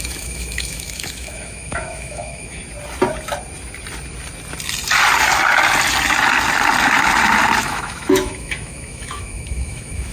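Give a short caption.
Water poured from a metal pot into a steel bowl of snails, splashing in three long spells, each louder than the quiet stretch before it, to rinse them.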